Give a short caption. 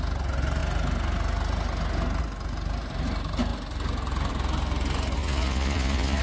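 Tractor diesel engine running steadily close by with a low rumble.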